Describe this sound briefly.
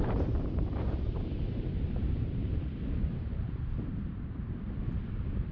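Wind from a paraglider's airspeed buffeting a GoPro action camera's microphone: loud, steady rushing noise, heaviest in the low end, swelling and easing in gusts.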